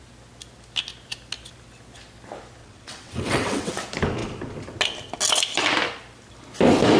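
Handling noise of 3D-printed PLA plastic parts: a few light clicks, then scraping and knocking as a small spacer is worked out of a sword-handle piece and drops onto the workbench. The loudest knocks come near the end.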